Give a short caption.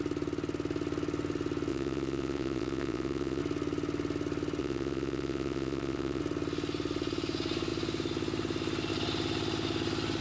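Single-cylinder Dongfeng diesel engine running steadily at a constant speed, driving a circular wood saw.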